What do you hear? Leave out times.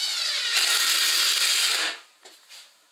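Cordless drill running into the wooden planking of a boat hull: a short burst.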